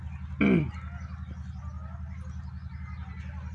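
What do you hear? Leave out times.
Crows cawing, about five short caws spread out over a steady low hum.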